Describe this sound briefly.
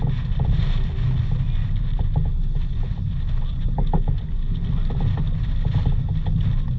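Heavy wind buffeting the microphone with a steady, loud rumble, over water rushing and splashing along the hull of a sailboat heeled hard in gusty wind, with scattered short slaps of spray.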